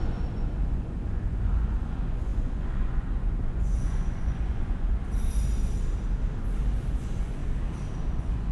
inside Sv.Marija church
(SD702 Audio Technica BP4025)